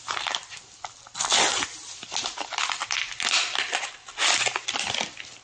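A tea-bag sachet being crinkled and torn open by hand, a string of irregular crackles and rips, loudest about three seconds in.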